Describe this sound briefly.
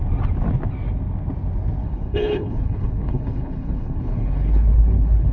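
Motorcycle engine running with a steady low rumble of road and wind noise as it is ridden.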